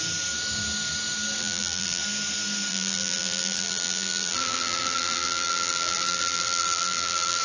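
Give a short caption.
Cordless drill spinning a steel wire cup brush against a painted steel column, stripping old paint.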